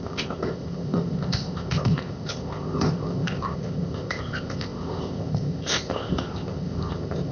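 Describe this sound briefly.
Close-up eating sounds: a person chewing and biting forkfuls of food.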